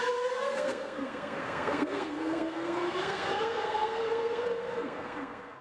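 Porsche Carrera GT's 5.7-litre V10 at full throttle, pulling away hard. The rising engine pitch drops at an upshift about two seconds in, then climbs again. The sound fades and cuts off just before the end.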